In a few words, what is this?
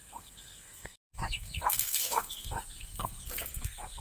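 chicken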